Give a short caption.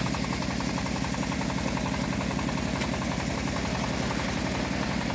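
Homemade band sawmill running steadily, its blade sawing lengthwise through a teak log.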